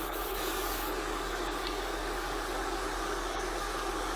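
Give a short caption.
Airbrush spraying weathering paint: a steady hiss of compressed air whose high end changes a few times, with a steady low hum underneath.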